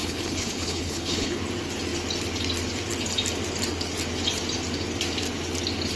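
Wet hands pressing and shaping raw chicken mince: many small, soft sticky clicks and squelches over a steady background hiss and low hum.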